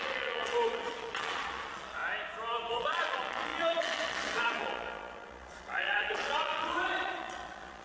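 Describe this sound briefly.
A man talking, with a hockey stick blade knocking a puck on ice several times between his words.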